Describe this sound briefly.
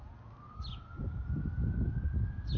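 A siren in a slow wail.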